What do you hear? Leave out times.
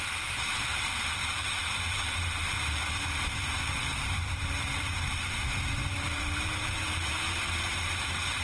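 Sports car at speed on a race track, heard from a camera mounted outside on the bodywork: a steady rush of wind over the engine.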